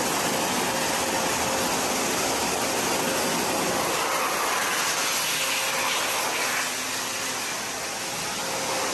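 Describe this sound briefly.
High-velocity pet grooming dryer blowing air, a loud steady rush with a faint whine, drying a wet dog's coat.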